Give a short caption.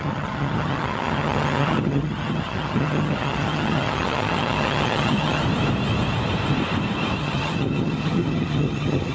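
Siemens Desiro Class 450 electric multiple unit approaching and running past close by, wheels rumbling on the rails, with a faint high whine from its traction motors through most of the pass.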